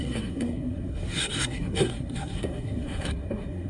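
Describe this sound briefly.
Welding work on a steel crane boom.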